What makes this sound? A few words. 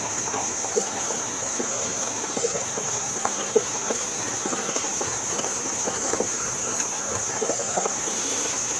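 insects and footsteps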